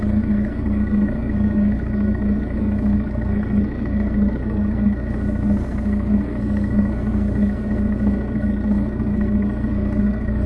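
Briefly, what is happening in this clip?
Setra S415 NF low-floor city bus engine running steadily at a low idle-like speed.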